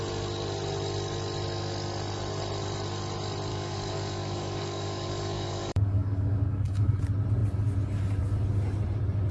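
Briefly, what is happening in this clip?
HiBREW capsule coffee machine's pump buzzing steadily while it brews.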